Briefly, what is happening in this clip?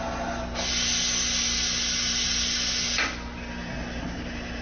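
Haas EC-630 horizontal machining center's tool changer area.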